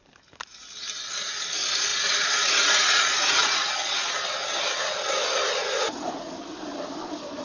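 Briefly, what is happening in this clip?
Hand ice auger drilling through lake ice: the blades rasp and scrape steadily as the auger is cranked.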